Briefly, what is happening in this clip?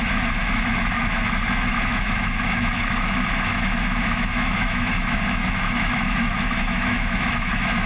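Flex-wing microlight trike's pusher engine and propeller running steadily in cruise flight.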